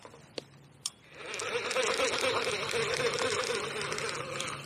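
Fishing reel being wound in steadily, a whirring with fine rapid ticking that starts about a second in, after a sharp click, as a small roach is brought in on the line.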